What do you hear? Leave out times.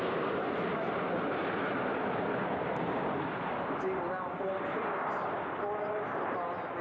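Formation of BAE Hawk T1 jets flying past with their Rolls-Royce Adour turbofans.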